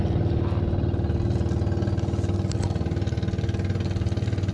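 A small engine running steadily at idle, a low even drone, with one sharp click about three seconds in.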